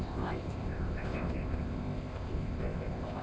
Zhongxiao Fuxing Station, In the process of moving escalator, Sony PCM D50 + Soundman OKM II